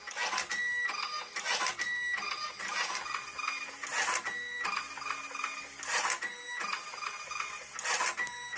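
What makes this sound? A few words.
label printer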